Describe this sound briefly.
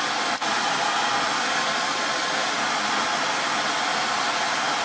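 Hairdryer on its hot setting blowing steadily, warming border tape to soften its adhesive so the tape can be peeled off without tearing the paper.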